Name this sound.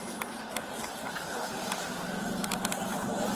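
background voices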